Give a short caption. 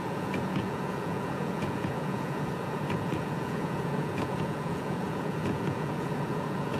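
Steady in-cabin drone of a car driving through heavy snow.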